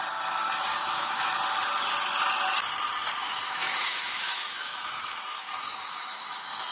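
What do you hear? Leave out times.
Bandsaw cutting a curved line through a wooden board.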